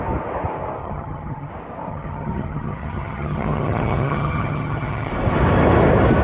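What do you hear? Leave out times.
Airbus A330-343 airliner on final approach with its Rolls-Royce Trent 700 turbofans running, a jet rumble with a faint whine.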